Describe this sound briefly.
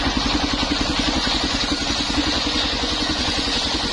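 The engine of a belt-driven mobile circular sawmill running steadily under load, with the circular blade sawing old coconut wood into beams.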